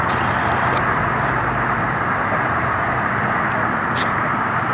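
Steady outdoor background noise at night: an even hum with a faint high tone running through it and a few light ticks.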